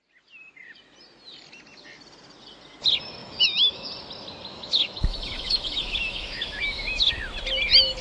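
Small birds chirping, many short high-pitched calls overlapping, faint at first and louder from about three seconds in, over a steady low background noise.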